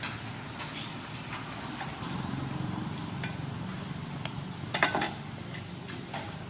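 Soup boiling in an open aluminium pot: a low steady rumble with scattered sharp metal clinks from the pot, the loudest a quick cluster about four and a half seconds in.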